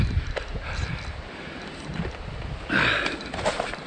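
Wind rumbling on the microphone, with handling and rustling noise and a few sharp ticks. A short, louder noisy burst comes about three seconds in.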